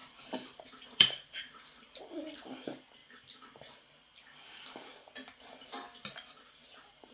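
Metal cutlery clinking and scraping on a ceramic plate as a child eats, with one sharp clink about a second in.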